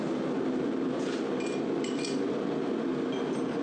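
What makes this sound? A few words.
hammer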